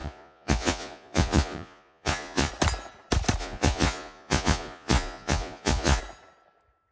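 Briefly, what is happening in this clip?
FN P90 in 5.7x28mm firing full auto.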